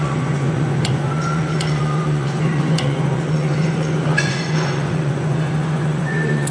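Torque wrench turning a taper-bushing screw on a bandsaw wheel hub: a few sharp metal clicks and a short creak about four and a half seconds in, the creak of dry, unlubricated screw threads. A steady low hum runs underneath.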